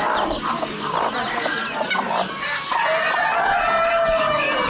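Many caged chickens clucking. About three seconds in, a rooster crows: one long call that falls in pitch at the end.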